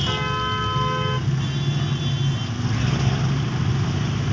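Vehicle horns in a traffic jam: one horn sounds for about a second near the start, then a higher-pitched horn briefly, over the steady engine drone of the auto-rickshaw.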